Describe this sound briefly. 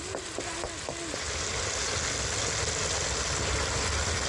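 Masala frying in oil in an iron wok.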